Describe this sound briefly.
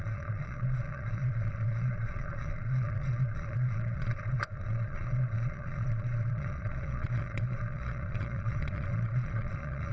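Steady wind rumble and tyre noise as a mountain bike rolls along a dirt track, muffled through a GoPro HERO 3's housing.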